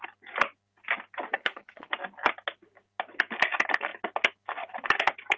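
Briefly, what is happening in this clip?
Clear plastic clamshell packaging crackling and crinkling as it is bent and pried open by hand, a dense run of irregular crackles and clicks.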